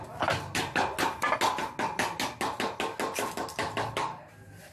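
Rapid, even tapping or knocking, about six strokes a second, that stops near the end.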